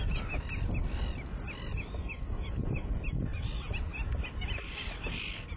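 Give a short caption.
Several South American stilts calling.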